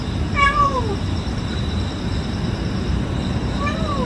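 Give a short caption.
A stray cat meowing again and again, about five drawn-out meows that each fall in pitch.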